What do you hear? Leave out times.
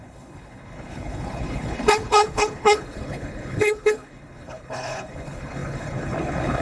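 Truck horns sounding in short repeated blasts as trucks pass in a convoy.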